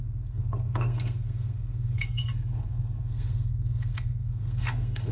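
Metal hand tool chipping and scraping at old hardened Bondo filler around a boat's stern tube: scattered clinks and scrapes, a couple with a brief metallic ring, over a steady low hum.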